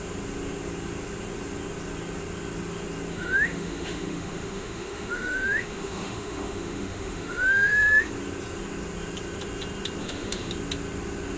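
A person whistling three short rising whistles, the last one longer and the loudest, over a steady low hum; a run of quick sharp clicks near the end.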